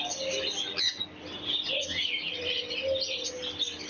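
Many caged pet birds chirping and chattering at once, a dense overlapping twitter.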